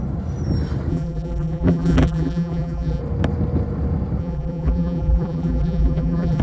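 City bus heard from inside the cabin while driving: a steady low engine hum with road noise, and a few sharp rattles or clicks from the bodywork.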